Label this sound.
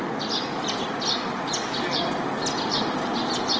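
bird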